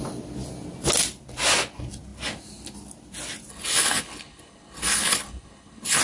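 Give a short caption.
Paper pages being turned and handled: a string of short, soft rustles and swishes, about a dozen.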